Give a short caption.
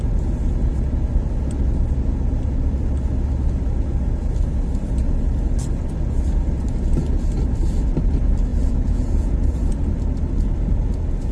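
Steady low rumble of a truck driving on a dirt haul road, its engine and tyres heard from inside the cab, with a few light rattles.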